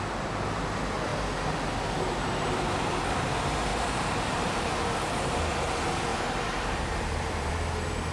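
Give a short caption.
Steady city street traffic noise: motor vehicles running and passing.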